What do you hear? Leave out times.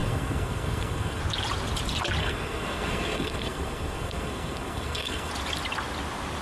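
Light water splashes and drips at the side of a canoe.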